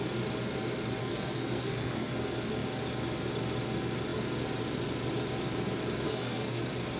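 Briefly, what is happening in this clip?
Steady rushing roar of a glass lampworking torch flame as a bead on a mandrel is heated, with a low steady hum beneath.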